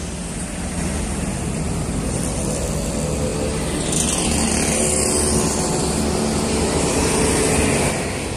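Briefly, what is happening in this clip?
Diesel trucks passing one after another, among them Mitsubishi Canter light trucks and a tractor-trailer.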